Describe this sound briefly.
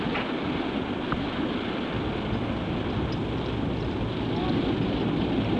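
Steady engine drone mixed with wind and sea noise on an open boat deck. It grows slowly louder.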